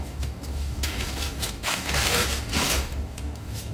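Clothes and belongings being handled and rustled: a run of short scraping, crinkling noises, loudest about two to three seconds in, over a steady low hum.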